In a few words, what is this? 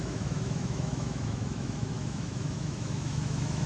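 engine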